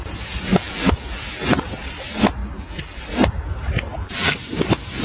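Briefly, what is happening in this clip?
Glass bottles shattering one after another on a spiked board.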